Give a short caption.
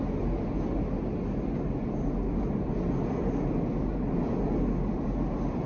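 Minsk Metro train running between stations, heard from inside the carriage: a steady, loud, deep rumble of wheels and running gear in the tunnel.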